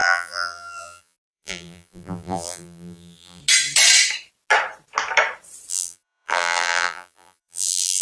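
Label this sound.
plate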